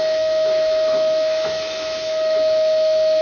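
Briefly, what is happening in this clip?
Vacuum cleaner running with a steady high whine and rushing-air hiss as its hose nozzle sucks dust out of a battery case; the sound dips briefly a few times.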